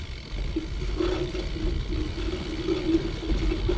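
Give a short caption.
Cyclocross bike riding a gravel forest trail: the tyres hum steadily over a low rumble.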